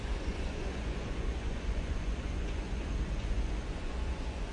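Diesel trucks running at low speed as they move up to board a ferry, with a steady deep rumble and no distinct events.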